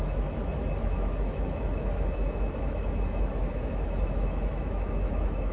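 A pair of V/Line N class diesel-electric locomotives with their engines running, a steady deep rumble that holds even throughout.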